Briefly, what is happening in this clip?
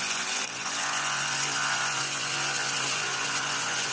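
Small electric motor spinning a miniature metal disc blade.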